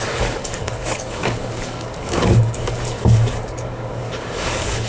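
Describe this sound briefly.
Large cardboard boxes being set down and stacked on a table: several dull thumps and cardboard scrapes.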